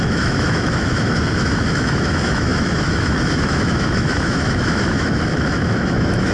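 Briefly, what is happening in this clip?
Motorcycle riding at steady road speed: wind rushing over the microphone with engine and tyre noise, constant throughout.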